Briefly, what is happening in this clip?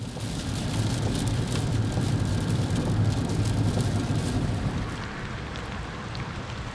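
Steady rain falling on a flooded road.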